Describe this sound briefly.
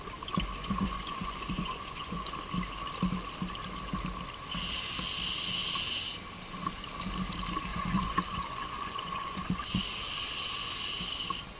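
Underwater scuba breathing.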